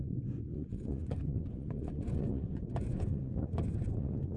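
A 15-horsepower outboard motor that has just started readily, running at idle with a steady low rumble and occasional sharp clicks over it.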